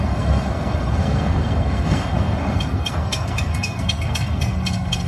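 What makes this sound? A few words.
freight train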